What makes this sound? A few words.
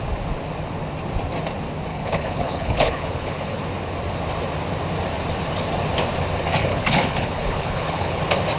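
wind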